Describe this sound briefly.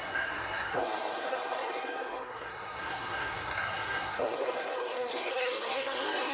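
Approaching CN freight locomotive's multi-chime air horn sounding four blasts, long, long, short, long: the grade-crossing signal.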